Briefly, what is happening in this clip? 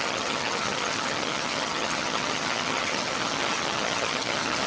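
Steady rain falling, an even hiss of drops that does not change.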